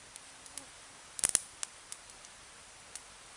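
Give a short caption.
Small wood campfire crackling: scattered sharp pops.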